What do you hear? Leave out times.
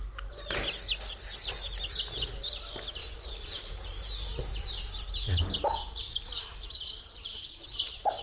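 Newly hatched chicks peeping in a dense, continuous chorus of short high chirps, with their black Aseel hen clucking low now and then.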